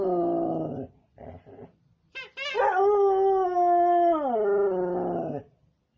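Dalmatian howling: a long howl that slides down in pitch and dies away about half a second in, then, after a short pause, a second long howl held steady before falling away.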